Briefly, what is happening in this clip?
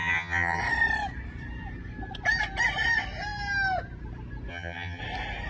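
Gamefowl roosters crowing, about three long crows one after another.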